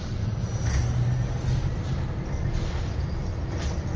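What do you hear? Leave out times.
Cabin of a 2019 New Flyer XE60 battery-electric articulated bus under way: a steady low rumble of the ride with a thin whine from the electric traction motors, and occasional short rattles and clicks from the body.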